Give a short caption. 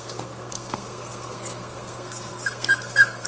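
A litter of Aussiedoodle puppies whimpering and yipping.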